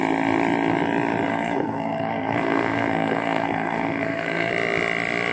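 Small engine running steadily, as of a motorcycle carrying the rider along the road, its pitch shifting slightly about one and a half seconds in and again near the end.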